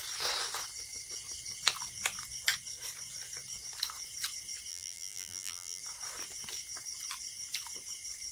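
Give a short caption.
Close-up eating sounds of rice and curry eaten by hand: wet chewing and lip smacks as scattered sharp clicks.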